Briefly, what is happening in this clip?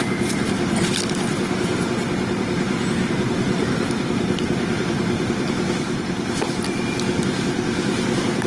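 Steady low hum of a running engine.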